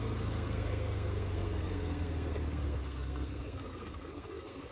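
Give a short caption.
Suzuki Bandit 600 motorcycle's inline-four engine running under way, its pitch rising and falling several times with throttle and gear changes, under wind noise.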